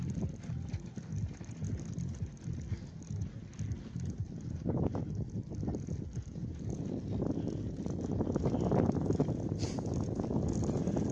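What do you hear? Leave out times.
Bicycle rolling over the crunchy playa surface.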